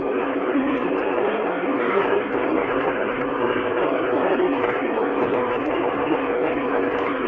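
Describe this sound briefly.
Subway train running, a loud steady noise that holds level and does not change.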